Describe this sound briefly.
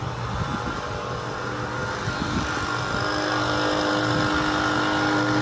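A motor running steadily under a hiss, with a few steady hums, slowly growing louder.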